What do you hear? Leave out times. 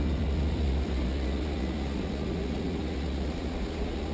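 Onboard sound of a race car's V8 engine under hard acceleration and braking, its note stepping up and down through the gears, over wind rushing past the open cockpit.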